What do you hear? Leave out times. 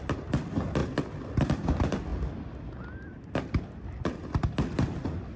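Aerial fireworks display: shells bursting as many sharp bangs in quick, irregular succession over a continuous low rumble.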